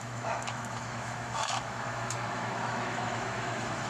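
Steady background machine hum, with a brief handling rustle about one and a half seconds in and a faint click soon after as a small folding metal Esbit stove is handled.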